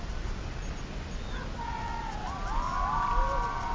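Wind rumbling on the microphone, with several overlapping drawn-out tones that rise, hold and fall away from about halfway through.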